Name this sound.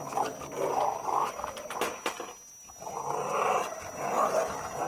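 dog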